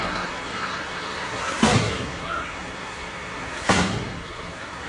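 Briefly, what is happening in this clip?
Aerial firework shells going off.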